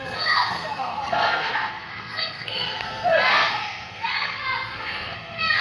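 Many children's voices calling out and chattering at once, high-pitched and overlapping, echoing in a large hall.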